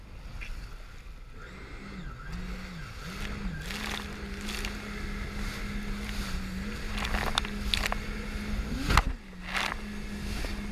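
Jet ski engine heard from on board under wash of water and wind: its note comes up about one and a half seconds in, dips twice, then holds steady at speed. Sharp splashes of spray and hull slaps cut in now and then, the loudest near the end.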